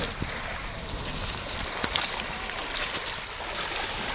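Shallow water washing and lapping over a pebbly shoreline: a steady hiss of moving water, with a few light clicks.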